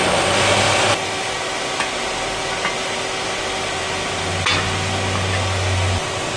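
Steady low hum of a workshop, with a single sharp clink about four and a half seconds in as a cast aluminium piece is set down on an aluminium intake manifold.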